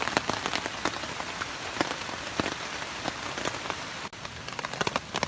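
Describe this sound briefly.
Steady rain falling on a camping tarp and the forest around it.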